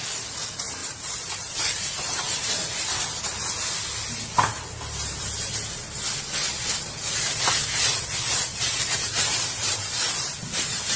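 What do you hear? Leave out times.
Plastic-gloved hands rubbing seasoning into the skin of a raw whole chicken on a stainless steel tray: a continuous crinkling rustle of the gloves against the skin, with a few sharp clicks.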